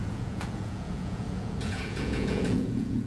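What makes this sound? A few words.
motorcycle engine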